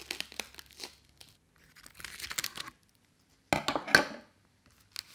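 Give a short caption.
Clear plastic cake collar sheet crinkling and rustling as it is handled and fitted around a cake inside a steel cake ring.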